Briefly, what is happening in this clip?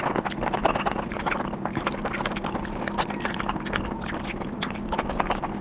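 Close-miked chewing and mouth sounds of a person eating: a steady run of irregular wet smacks and clicks, with a few louder bites.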